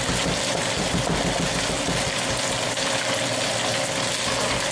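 Steady sizzle of chicken pieces browning in oil in a Dutch oven on the stove, with a few light taps of a cleaver chopping basil on a wooden board.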